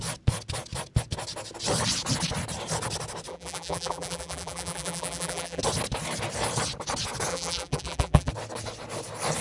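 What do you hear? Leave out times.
Scratching and rubbing of drawing and painting tools (brush, marker, colored pencil) working on paper, choppy with frequent sudden breaks.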